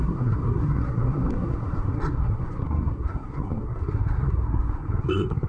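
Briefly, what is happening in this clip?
TVS Ronin 225's single-cylinder engine running loud and steady while riding.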